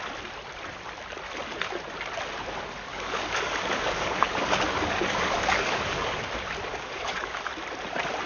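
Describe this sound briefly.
Sea water sloshing and lapping against a seawall, with wind, swelling and easing in waves.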